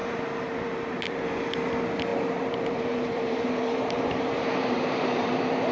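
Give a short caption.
Fire apparatus diesel engines running as the trucks pull out of the station, with a steady whine underneath and a few sharp clicks.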